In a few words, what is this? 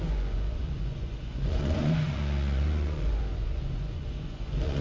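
car exhaust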